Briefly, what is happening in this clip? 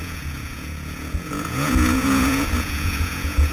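Suzuki motocross bike's engine revving up and falling off again and again at riding speed, heard from a helmet-mounted camera. Frequent low thumps and clatter run underneath.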